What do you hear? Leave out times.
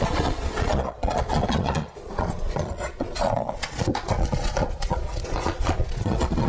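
Tools scraping, rubbing and knocking on the wooden stairs, irregular and loud with many sharp knocks, as carpet and nails are stripped off the steps.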